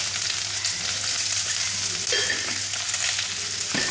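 Chopped onions, curry leaves, dried red chillies and garlic sizzling in hot oil in a stainless steel kadai, a steady crackling hiss. A brief knock sounds near the end.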